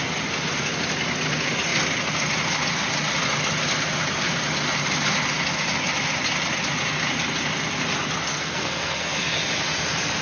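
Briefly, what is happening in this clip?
Case IH tractor's diesel engine running steadily while driving a trailed grass cutter, a continuous hum of engine and machinery.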